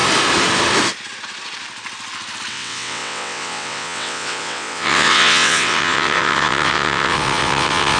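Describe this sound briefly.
Motorcycle taxi running along a rough dirt road, heard from the pillion seat: steady engine and road noise. It is a run of short clips that cut abruptly from one to the next, with the level jumping up and down at each cut.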